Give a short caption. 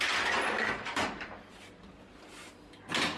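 Doors of an old, small elevator being slid and pushed.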